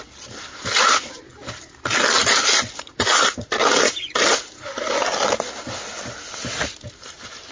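Steel trowel scraping and smoothing wet cement mortar on a concrete block bench, in a series of short, irregular strokes.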